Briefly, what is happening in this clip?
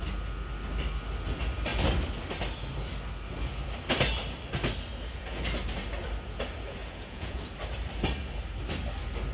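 Gujarat Sampark Kranti Express running, heard from an open coach doorway: a continuous deep rumble and rushing air, with frequent irregular clacks of the wheels over rail joints.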